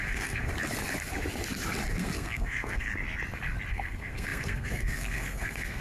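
A flock of mallards quacking repeatedly, with many short clicks and splashes mixed in.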